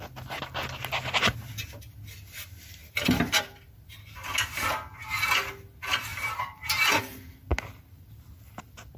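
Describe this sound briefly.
Hand work on a Predator 212cc engine's throttle linkage and return springs: irregular scraping and rubbing with several sharp metallic clicks. No engine is running.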